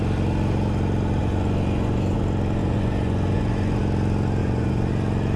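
Harley-Davidson Iron 1200's air-cooled V-twin engine running steadily at a constant cruising speed, heard from the rider's seat.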